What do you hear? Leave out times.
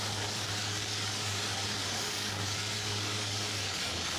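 Polaris RZR 800 side-by-side's twin-cylinder engine running hard at steady high revs on a dirt track.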